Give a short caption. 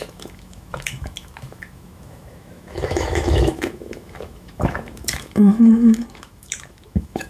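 Close-up eating of borscht.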